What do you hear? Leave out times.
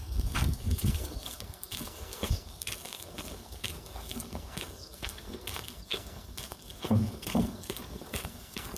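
Handling noise from a camera mounted on an inflatable stand-up paddleboard.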